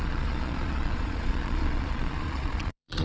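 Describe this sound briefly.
Farm machinery engine running steadily.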